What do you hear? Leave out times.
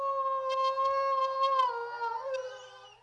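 Wolf howling.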